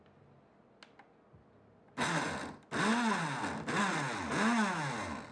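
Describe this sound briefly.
Countertop blender motor pulsing raw potato chunks with flour into a lumpy potato pancake batter.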